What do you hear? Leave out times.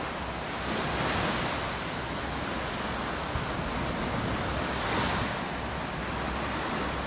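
Mediterranean sea waves breaking on the shore over a steady wash of surf.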